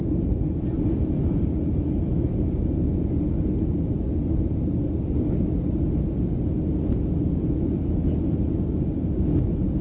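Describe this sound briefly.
Steady cabin roar of a Boeing 737-500 in flight, heard from a window seat over the wing: its CFM56-3 jet engines and the airflow make a deep, even rumble, with a faint high steady whine above it.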